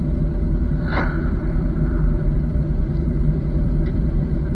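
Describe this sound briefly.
Pickup truck engine idling steadily with a deep, even rumble.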